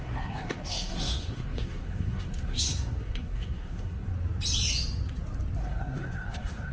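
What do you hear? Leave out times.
A child's toy tricycle with plastic wheels rolling over rough concrete: a steady low rumble.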